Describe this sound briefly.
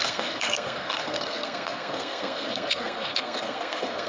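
Close-up chewing and crunching of grilled pig ear, its cartilage giving irregular sharp clicks and crackles over a steady outdoor hiss.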